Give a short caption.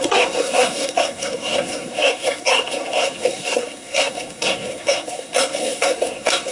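Restored pressed-steel Nylint Payloader toy being handled.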